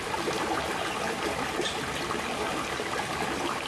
中路坑溪, 桃米里 Puli Township - Bird and Stream
Bird sounds, Stream
Zoom H2n MS+XY